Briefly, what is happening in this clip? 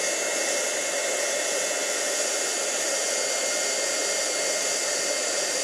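Handheld embossing heat gun running steadily, blowing hot air to melt clear embossing powder: an even rush of air with a faint high whine.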